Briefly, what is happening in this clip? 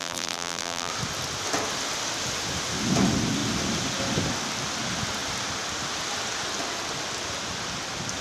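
Storm rain and wind making a steady hiss, with a few short louder bursts.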